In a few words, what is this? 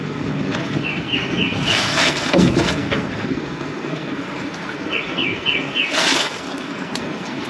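bird, drill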